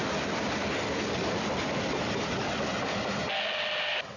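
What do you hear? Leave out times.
Freight train's gondola cars rolling past at close range, a loud steady clatter of wheels on rail with some wheel squeal.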